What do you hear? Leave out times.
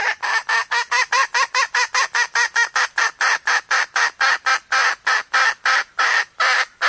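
Red junglefowl hen cackling.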